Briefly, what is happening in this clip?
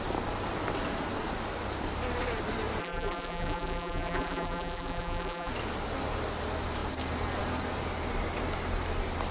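Insects chirping in a steady, high-pitched, rapidly pulsing trill.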